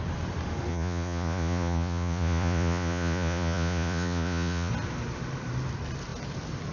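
Road traffic: a car passing close by, its engine and tyre noise swelling from about two seconds in and easing off toward the end.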